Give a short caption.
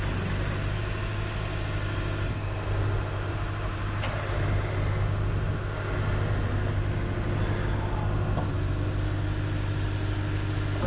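Truck engine idling steadily, a constant low hum with no change in speed.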